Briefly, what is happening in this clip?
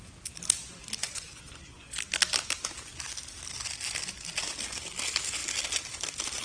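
Plastic packaging crinkling and rustling as it is handled, with a few sharp clicks early on.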